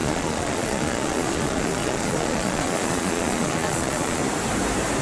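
Steady rushing, churning water from a passing lake paddle steamer's paddle wheels.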